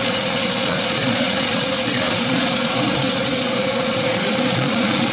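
Bench buffing machine's motor running steadily with a constant hum while a tobacco pipe is held against its cloth buffing wheel for polishing.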